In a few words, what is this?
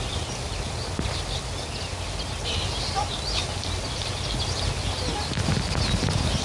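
horse hooves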